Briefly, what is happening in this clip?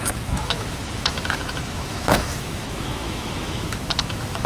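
Hands handling a hand-painted spiral-bound book: the paper and card rustle and scrape, with light metallic clinks and jingling.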